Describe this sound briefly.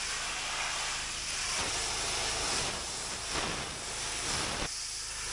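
Pressure-washer lance jet spraying onto wet Indian sandstone patio slabs, a steady hiss of high-pressure water stripping off slimy grime. The hiss changes abruptly a few times.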